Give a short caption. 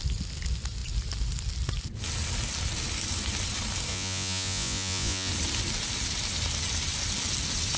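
Vegetables sizzling in a frying pan over a wood fire.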